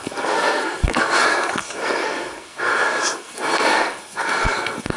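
A person breathing hard and fast, roughly one breath a second, out of breath from exertion at high altitude, with sharp clicks scattered between the breaths.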